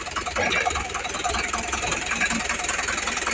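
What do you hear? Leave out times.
Tractor engine idling with a fast, even clatter.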